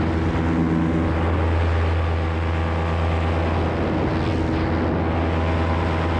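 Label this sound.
paramotor engine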